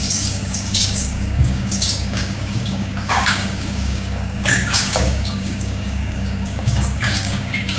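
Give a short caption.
Water from a plastic dipper splashing and trickling over a baby monkey's wet fur as a hand rubs and rinses it, in irregular splashes.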